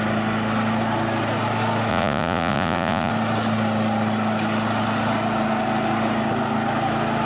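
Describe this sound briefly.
Small walk-behind petrol lawn mower engine running steadily as it is pushed across the grass, cutting.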